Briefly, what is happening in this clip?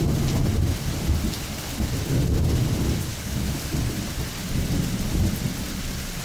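Thunderstorm: steady rain with rolling thunder.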